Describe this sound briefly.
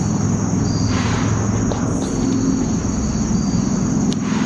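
Insects trilling in a steady high chorus.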